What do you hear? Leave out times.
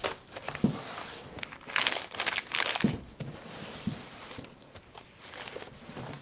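Paper towel crinkling and rustling in gloved hands as it wipes along the paper-lined edges of a wooden soap mold, in irregular scrunching strokes with a few sharp clicks.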